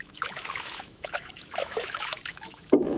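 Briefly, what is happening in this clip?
Shallow water splashing and sloshing in irregular bursts as hands and a woven bamboo basket move through it.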